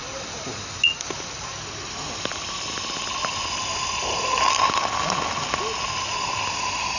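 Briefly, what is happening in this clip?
Burning lithium metal reacting with liquid bromine in a glass beaker: a steady hiss and sizzle with a faint high tone in it, slowly growing louder.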